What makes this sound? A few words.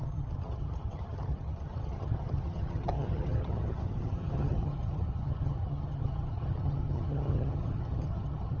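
bicycle ride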